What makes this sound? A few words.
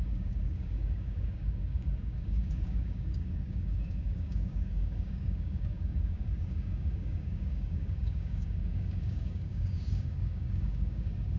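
freight train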